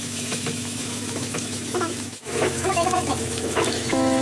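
Diced onion and tomato sizzling in olive oil in a wok, with a spatula stirring and scraping the pan. About two and a half seconds in, the sound cuts out briefly and the frying comes back a little louder as raw baby squid are slid into the pan.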